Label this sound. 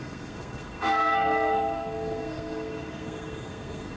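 bell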